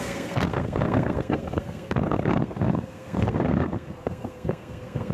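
Wind buffeting the microphone of a moving motorcycle in uneven gusts, over the low running of the motorcycle's engine.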